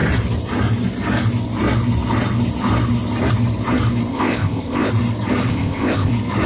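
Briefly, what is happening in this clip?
Consul Cargo 8 kg top-loading washing machine running with a load of blankets.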